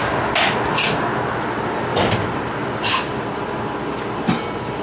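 Dishes and utensils knocking and clicking as dog food is mixed and portioned out: about six short, sharp clicks at irregular intervals, the loudest about half a second in.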